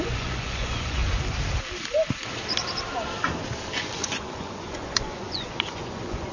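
Low steady rumble of a gas stove burner under a cooking pot, cut off abruptly about one and a half seconds in. Then quiet ambience with scattered short bird chirps and a few sharp clicks.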